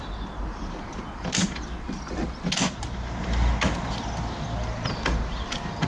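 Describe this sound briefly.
Cordless drill/driver run in two short bursts into a wooden batten on the shed.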